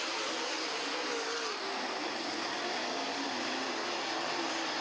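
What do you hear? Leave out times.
Several dirt late model race cars' V8 engines running at racing speed together, a loud continuous sound with engine notes rising and falling as the cars come round the track.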